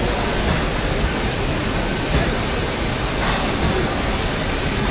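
Steady rushing hiss of a gelcoat spray gun laying hull colour into a boat hull mold, mixed with the airflow of the spray booth.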